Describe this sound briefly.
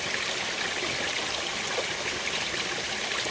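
A small forest brook running steadily, an even rush and trickle of water.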